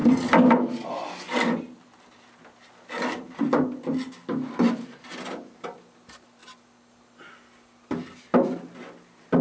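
Irregular scraping, rubbing and knocking of metal parts being shifted and tried in place by hand around an autopilot drive's mounting plate, in bunches with short pauses between. A steady low hum runs underneath.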